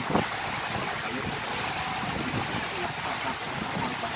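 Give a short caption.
River cruise boat underway: a steady rush of water and wind noise.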